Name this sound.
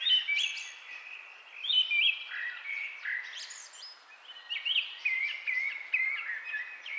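bird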